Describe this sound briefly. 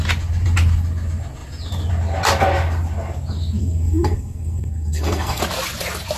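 Plastic parts of a portable carpet cleaner being handled and fitted while it is rinsed: a few sharp clicks and knocks.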